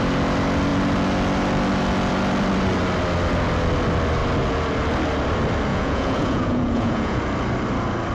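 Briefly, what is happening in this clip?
Honda XR600's air-cooled single-cylinder four-stroke engine running under way, the note climbing slowly.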